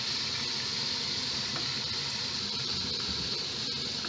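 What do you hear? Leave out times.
Sliced meat sizzling in hot oil in a wok as it is stir-fried, a steady hiss.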